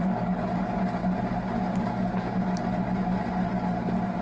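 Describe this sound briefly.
A steady low hum with a constant tone, with a few faint clicks and taps.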